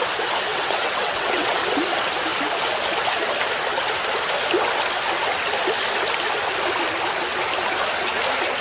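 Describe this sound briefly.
Steady rushing noise like running water, with small gurgling flecks.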